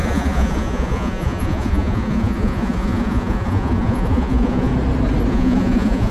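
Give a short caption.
City street traffic.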